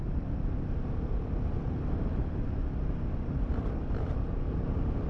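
Royal Enfield Himalayan 450's single-cylinder engine running steadily with the bike under way, under a heavy rush of wind on the microphone.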